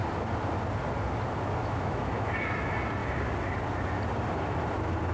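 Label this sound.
engine rumble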